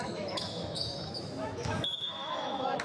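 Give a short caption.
Basketball game sounds in an echoing gym: the ball bouncing on the hardwood court and players' voices calling out.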